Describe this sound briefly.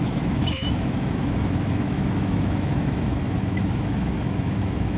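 Steady low mechanical hum of a machine or engine running in the workshop.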